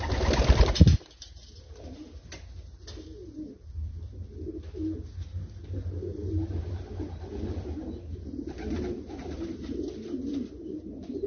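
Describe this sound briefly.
Pigeons cooing in a loft, with strings of thin high squeaks from squabs being fed in the nest bowl.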